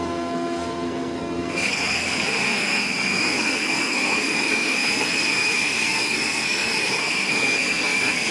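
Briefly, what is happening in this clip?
Motor-driven rotary oil mills pressing copra into coconut oil, running with a steady machine hum.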